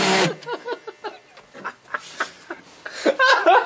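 A handheld power drill running at high speed, cutting off about half a second in. Then people laughing in short bursts, louder near the end.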